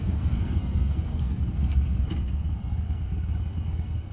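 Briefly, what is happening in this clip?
Harley-Davidson Dyna Wide Glide's V-twin engine heard from the saddle: a low, steady rumble while rolling and waiting at the light.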